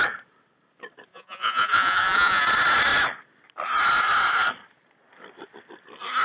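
Wild hog squealing in loud, drawn-out squeals, each up to about a second and a half long, repeating about every two and a half seconds. These are the screams of a hog that has been caught.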